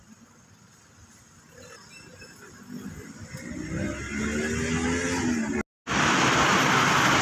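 A motor vehicle's engine comes closer, growing steadily louder from about three seconds in. The sound cuts out for an instant near the six-second mark, then loud, steady vehicle noise continues.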